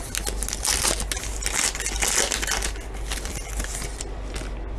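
Foil trading-card pack wrapper crinkling and tearing as it is opened by hand, in quick irregular bursts over the first three seconds, then softer rustling.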